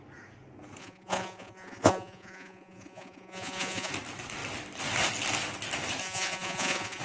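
Two sharp clicks, then from about halfway through a plastic snack packet crinkling and rustling steadily as it is handled.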